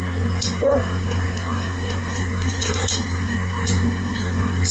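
Clothes being handled and moved about: faint rustling with a few scattered light clicks and taps, over a steady low hum. A brief small vocal sound about a second in.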